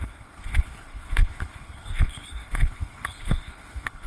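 Footfalls of a runner on a dirt trail: a regular series of short thumps, about one and a half a second.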